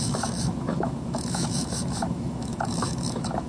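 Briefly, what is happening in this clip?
Fishing reel being cranked to bring in a hooked striped bass: a faint rhythmic clicking of the reel's gears.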